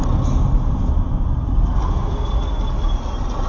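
Steady low rumble of road and engine noise inside a moving car, picked up by a dashcam microphone.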